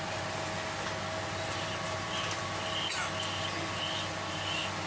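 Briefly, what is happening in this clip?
Bus cabin noise: a steady low hum of the bus on the move.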